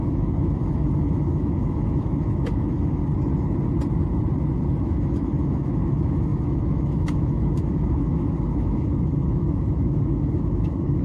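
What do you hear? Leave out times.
Steady cabin roar of a Boeing 737-800 on descent, heard from inside the cabin: its CFM56-7B engines and the airflow over the fuselage, with a faint steady whine and a few light ticks.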